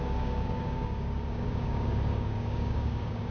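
Volvo B7TL bus's engine cooling fan giving a steady, hoover-like high whine over the low drone of the running engine, heard from inside the moving bus.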